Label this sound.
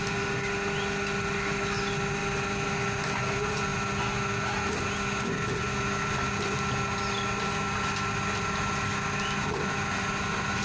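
electric motor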